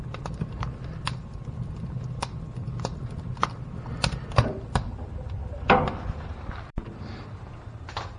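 Split wood burning in an open wood stove firebox, crackling with irregular sharp pops and snaps over a low steady hum, with one louder crack about six seconds in.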